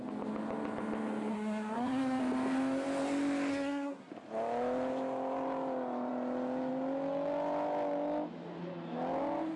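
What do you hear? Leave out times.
BMW 3 Series cars driven hard on a dirt track, their engines held at high revs and rising and falling in pitch as the drivers work the throttle.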